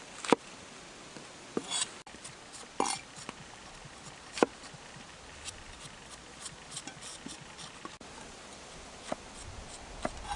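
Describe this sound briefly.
A large knife chopping cabbage and carrot on a tree-stump cutting board: sharp, irregular knocks of the blade striking the wood, with quicker runs of strokes in places.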